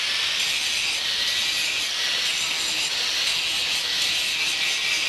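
Small angle grinder with a grinding disc grinding down a steel weld bead, dressing the weld around a nut on a steel plate. It makes a loud, steady grinding hiss with a thin motor whine underneath.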